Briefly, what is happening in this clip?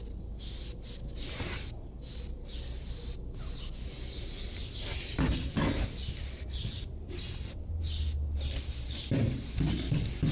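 Hands handling a cardboard box and the towel inside it.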